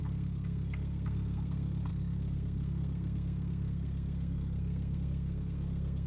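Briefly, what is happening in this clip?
Nissan S15 Silvia's turbocharged SR20DET engine idling through its exhaust.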